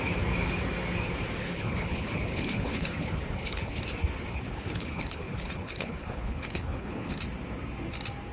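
Metro-North electric commuter train pulling away along the tracks, its rumble and faint high whine fading as it recedes. From about two and a half seconds in, short high chirps repeat irregularly, and there is a single sharp knock about halfway.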